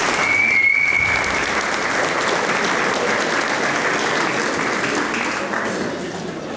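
Audience applauding in a large hall at the end of a performance, dense clapping that fades out near the end. A short high steady tone sounds over it about half a second in.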